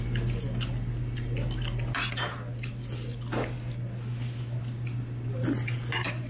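Metal spoon scraping and clinking against a ceramic plate while scooping kimchi fried rice, a string of short scrapes and clicks over a steady low hum.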